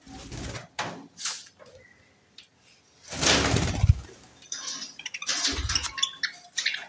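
A flock of budgerigars chirping and chattering in short, high notes, busiest in the second half. Bursts of rustling noise come through several times, the loudest about halfway through.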